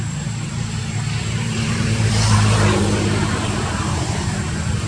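A steady engine hum that swells as it passes, loudest about halfway through, then eases off.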